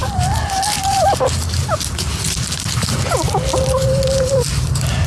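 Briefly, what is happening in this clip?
Backyard hens calling: two long, drawn-out calls.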